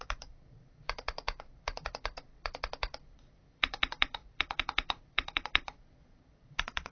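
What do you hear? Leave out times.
Typing on a Monsgeek M3W mechanical keyboard with Akko V3 Cream Blue Pro tactile switches and PBT keycaps.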